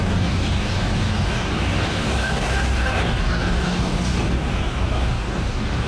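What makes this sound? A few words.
rooster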